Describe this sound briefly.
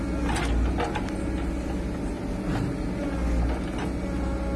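Caterpillar backhoe loader's diesel engine running steadily under load with a hydraulic whine as the backhoe arm works, broken by about five sharp metallic clanks from the bucket and boom linkage.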